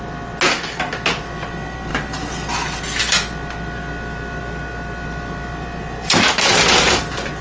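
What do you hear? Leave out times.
Removed car parts, a hood latch assembly and black plastic trim pieces, being dropped one at a time into a plastic trash can. There are about eight separate knocks and clatters.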